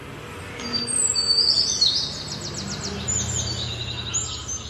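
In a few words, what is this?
bird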